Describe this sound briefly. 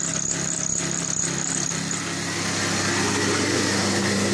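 Small benchtop milling machine and mini lathe cutting aluminium: a steady motor hum with cutting noise.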